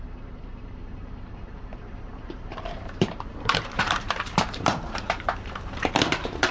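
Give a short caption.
Car tyre rolling slowly over broken plastic toy pieces and building bricks on asphalt. A low steady hum.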